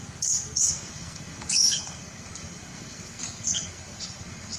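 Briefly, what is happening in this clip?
Baby macaque squealing.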